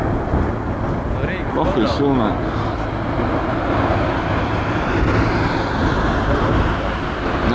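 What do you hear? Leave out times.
Distant helicopters flying over, a steady low rotor-and-engine drone.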